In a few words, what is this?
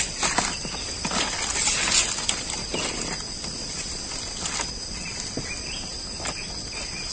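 wooden sticks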